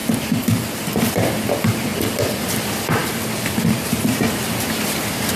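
Butter being rubbed around the inside of a stainless steel baking pan by hand: irregular squeaks and light knocks of the rubbing and of the pan shifting on the table.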